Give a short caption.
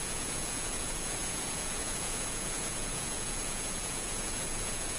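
Steady hiss with several faint constant high-pitched tones above it, unchanging throughout: background noise of an open recording microphone, with no distinct event.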